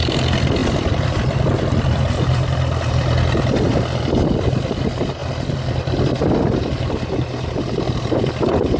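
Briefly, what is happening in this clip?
International tractor engine running steadily as the tractor is driven slowly around, with occasional short knocks.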